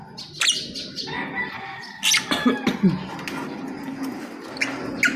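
Pet lovebirds giving short, sharp chirps: one about half a second in, a quick run of several around the middle, and two more near the end.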